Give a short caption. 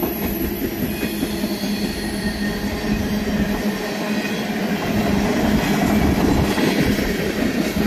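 A freight train of loaded tank cars rolling past close by, with a steady rumble of steel wheels on rail. High-pitched wheel squeals come and go several times.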